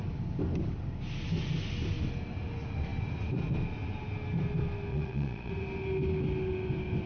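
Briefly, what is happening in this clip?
Athens Metro train heard from inside the carriage: a steady low rumble with uneven knocks from the running gear, and the motor's whine slowly falling in pitch as the train slows alongside a station platform.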